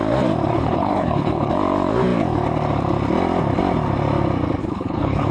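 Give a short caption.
Honda CRF250X dirt bike's single-cylinder four-stroke engine being ridden, its pitch rising and falling again and again as the throttle is opened and closed.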